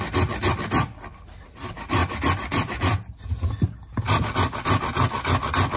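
Tomato grated by hand on the coarse side of a metal box grater: quick repeated scraping strokes, several a second, pausing briefly about a second in and again about three seconds in.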